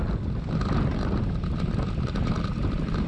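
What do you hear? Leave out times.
Wind buffeting the microphone with a steady low rumble.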